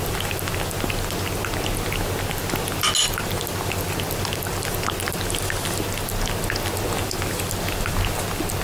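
A cat licking and eating a treat from a small metal dish: soft, scattered clicks of tongue and teeth, with one louder clink against the dish about three seconds in.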